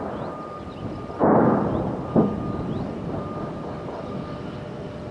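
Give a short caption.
Explosions from artillery fire.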